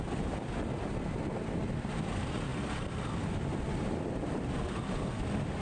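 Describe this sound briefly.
Steady riding noise from a motorcycle on the move on a wet road: the engine running under a constant rush of wind and road noise, with the engine pitch drifting faintly up and down as the speed changes.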